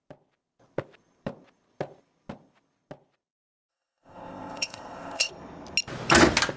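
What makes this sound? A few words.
footsteps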